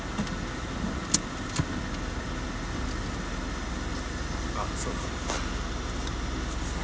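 Steady low hum of a car heard from inside the cabin, the car running at low speed, with a few faint clicks.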